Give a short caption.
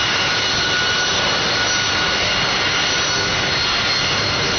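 McDonnell Douglas KC-10 Extender's three General Electric CF6 turbofans running at taxi power as the tanker rolls past: a loud, steady jet rumble with a high whine.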